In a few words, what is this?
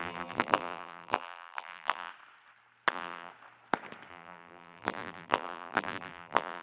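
fireworks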